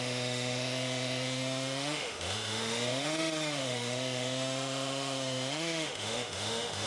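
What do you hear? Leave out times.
Gas chainsaw running under load, cutting through a live oak trunk in the back cut that fells the tree.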